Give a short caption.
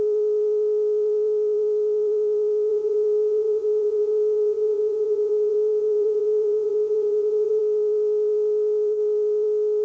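Television broadcast test tone sent with colour bars while the station is off the air: one loud, steady, unbroken pitch with faint higher overtones.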